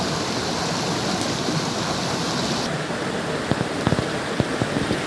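Mountain stream rushing over rocks, a steady wash of water noise. From about three seconds in, a scatter of short crackles and knocks sits on top of it.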